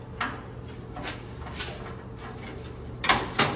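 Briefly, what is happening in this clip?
Light metal clicks and clatters of chrome Chevy C10 grille trim being handled against the radiator support. A few scattered knocks come first.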